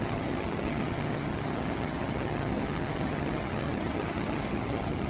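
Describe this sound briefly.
River standing wave's whitewater rushing and churning steadily, loud and close.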